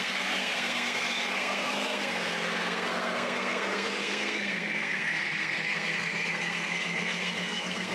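Pickup trucks driving on the road, heard through an open cab window: a steady engine note over road and wind noise, the engine note stepping down slightly in pitch twice.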